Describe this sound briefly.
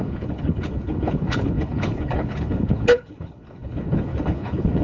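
Bagnall narrow-gauge steam locomotive heard from its footplate while running along the line: a steady rumble with scattered clicks of the wheels over the track.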